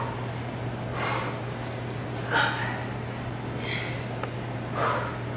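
A woman breathing hard while exercising: a sharp, snort-like exhale about every second and a quarter, five in all, in time with her leg lifts. A steady low hum runs underneath.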